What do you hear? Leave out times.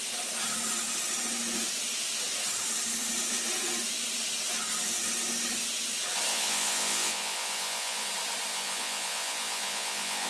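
Belt grinder running, its abrasive belt grinding the primary bevel into a 1095 carbon-steel tanto blade held in a wooden bevel jig: a steady, loud grinding hiss.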